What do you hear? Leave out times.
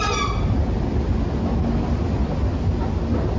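Low, steady rumble of a running escalator, fading as the walker moves off it into an underground concourse.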